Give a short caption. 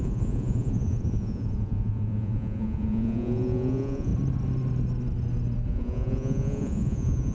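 Yamaha Tracer 9's 890 cc inline-three engine accelerating out of bends.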